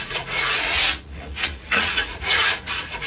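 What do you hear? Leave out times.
Hand plane shaving the rough cut edge of an MDF board, smoothing it before varnishing: repeated scraping strokes.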